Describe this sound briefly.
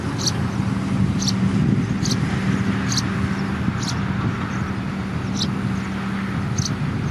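Sumitomo SH210 hydraulic excavator's diesel engine running steadily under working load while it digs and swings a bucket of soil.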